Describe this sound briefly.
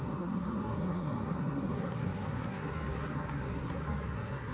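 A train rolls past close by at a gated grade crossing.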